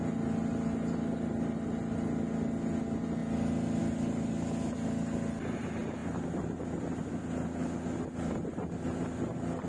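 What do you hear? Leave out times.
A motorboat engine running steadily with a strong low drone.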